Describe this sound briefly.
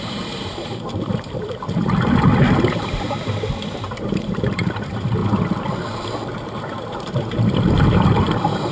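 A scuba diver breathing through a regulator underwater, heard through the camera's housing.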